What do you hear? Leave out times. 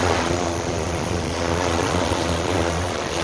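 Small sea waves breaking and washing up over a pebble beach.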